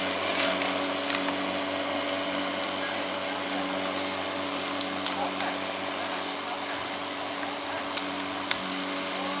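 Corded electric lawn mower running with a steady hum as it is pushed through grass, with a few sharp clicks about halfway through and near the end.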